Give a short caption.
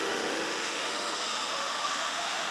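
Lorry engine running past.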